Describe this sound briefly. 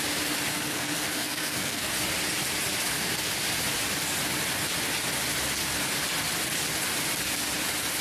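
Steady rain falling, heard as an even hiss.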